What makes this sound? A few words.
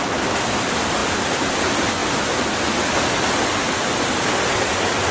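creek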